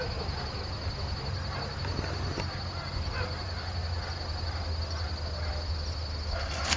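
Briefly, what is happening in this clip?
Wind buffeting an outdoor microphone.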